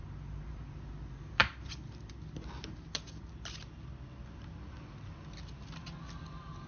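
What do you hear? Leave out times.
Hands handling an enamel pin on its paper backing card.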